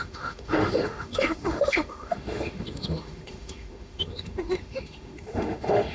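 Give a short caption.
Young chickens clucking and cheeping while they peck rice, with quick pecking taps.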